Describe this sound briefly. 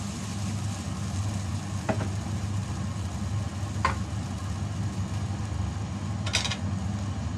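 Chicken adobo cooking in coconut milk in a steel pot on a gas stove, a faint sizzle over a steady low hum. A few sharp clicks and taps come through it.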